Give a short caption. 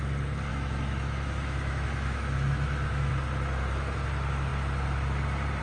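John Deere 2840 tractor's six-cylinder diesel engine running steadily at low speed as the tractor drives slowly around.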